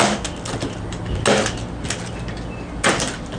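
Plastic packing straps coming off a cardboard box: three sharp cracks spread over about three seconds.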